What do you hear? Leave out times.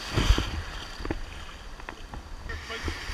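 Surf and splashing water right at a camera held at the water's surface, with irregular loud whooshes and splashes as waves wash over the inflatable float, and voices and laughter breaking in now and then.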